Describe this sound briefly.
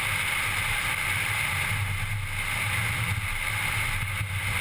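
Car engine pulling hard.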